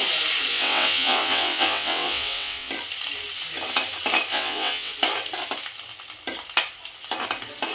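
Cumin seeds sizzling as they roast in hot oil and butter in a metal kadhai, stirred with a metal ladle that clicks and scrapes against the pan. The sizzle is loudest at first and dies down, leaving mostly the ladle's clicks near the end.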